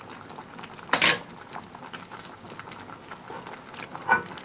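Two clanks of kitchenware, one loud about a second in and a shorter ringing clink near the end, over a faint steady hiss.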